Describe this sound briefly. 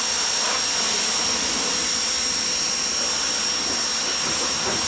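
Electric pressure washer running, with a steady high motor whine over the hiss of the water jet.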